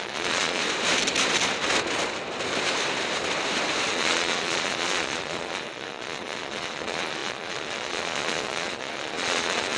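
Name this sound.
wind noise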